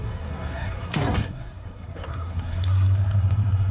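A single loud slam about a second in, over a steady low engine hum that grows louder near the end.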